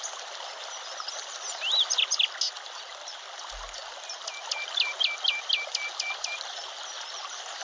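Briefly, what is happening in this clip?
Birds chirping in short, quick series of repeated notes over the steady rush of a running stream.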